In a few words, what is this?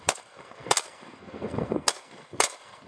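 rifle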